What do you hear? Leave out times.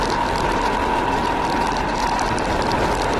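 Armstrong MT500 military motorcycle's single-cylinder four-stroke engine running steadily while riding along a road, heard from a camera on the bike. A steady high tone runs through it, over constant wind and road noise on the microphone.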